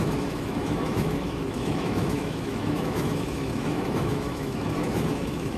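Brehmer 381/3 E-4 book sewing machine running: a steady mechanical whir with a light regular clack about once a second as it cycles.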